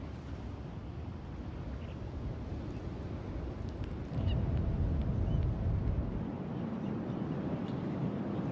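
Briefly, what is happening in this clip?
Albatrosses calling in a nesting colony.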